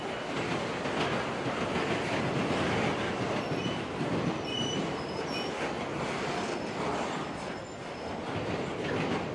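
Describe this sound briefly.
Freight train cars rolling past at close range, a steady rumble and clatter of wheels on rail.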